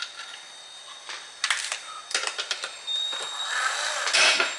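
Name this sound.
cordless drill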